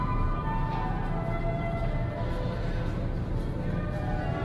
Taichung Station, Central Dist., Taichung City - Walking in the underpass
Walking in the underpass, Air conditioning noise, Street performers, Footsteps